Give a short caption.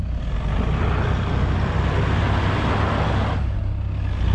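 Toyota Hilux four-wheel-drive utes' engines working under load as they climb a steep dirt track.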